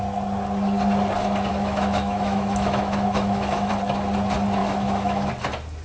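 Hotpoint WM31 front-loading washing machine's drum motor running a wash tumble, a steady hum, with wet laundry and water sloshing and thudding in the drum; the motor stops about five and a half seconds in.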